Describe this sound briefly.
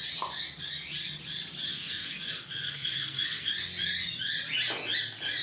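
Many small cage birds, budgerigars among them, chirping and twittering in a dense, continuous chorus.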